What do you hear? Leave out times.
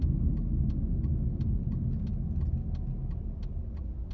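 Car engine and tyre noise heard from inside the cabin while driving slowly through residential streets.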